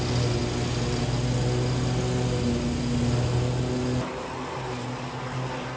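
BigDog Trooper stand-on mower's engine running steadily while mowing tall weeds. About four seconds in, the sound drops a little and the hum turns less even.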